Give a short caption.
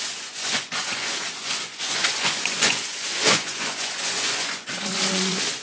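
Plastic shopping bag rustling and crinkling as hands rummage through it.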